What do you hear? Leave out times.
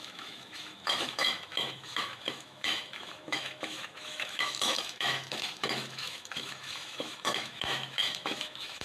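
Slotted steel spatula stirring dried red chillies and curry leaves in a metal kadai, scraping and clinking against the pan again and again at an uneven pace, over a faint sizzle of dry-roasting.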